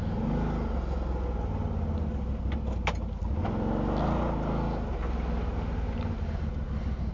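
ATV engine running at low revs, its pitch rising and falling a couple of times, with a sharp click about three seconds in.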